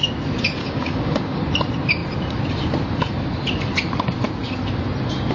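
Tennis rally on an outdoor hard court: racquet strikes on the ball, one about three and a half seconds in, with many short high-pitched squeaks of shoes on the court, over a steady low rumble.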